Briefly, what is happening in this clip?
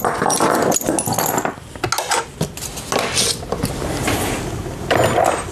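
Metal hand tools clinking and clattering on a workbench as they are picked up, set down and put away, in two flurries of sharp clicks and jingles, with a quieter stretch between them.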